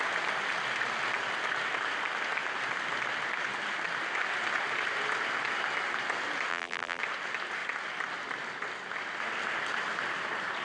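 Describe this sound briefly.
An audience applauding.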